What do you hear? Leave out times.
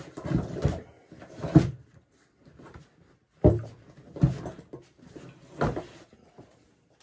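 A waxed-canvas and leather backpack being handled and turned over on a wooden surface.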